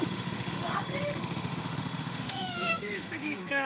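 A car engine running at low speed, a low pulsing hum that fades out about three seconds in, with people's voices over it.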